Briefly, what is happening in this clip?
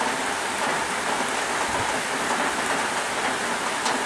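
Heavy tropical rain falling steadily in a thunderstorm.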